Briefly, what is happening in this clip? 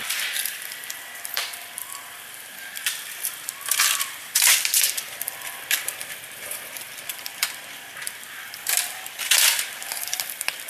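Irregular sharp clicks and taps mixed with crackling and rustling over a faint hiss.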